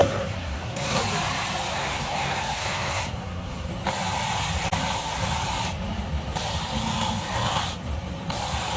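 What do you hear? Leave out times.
Horizontal disc sander sanding small wooden box parts.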